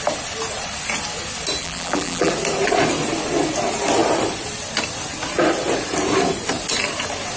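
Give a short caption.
Tempeh pieces sizzling in hot oil in a wok, a steady high hiss, with a metal spatula scraping and knocking against the pan as they are stirred and lifted out.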